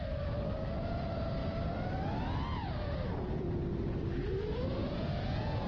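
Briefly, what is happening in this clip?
FPV freestyle quadcopter's brushless motors and propellers whining, the pitch climbing and dropping several times as the throttle changes.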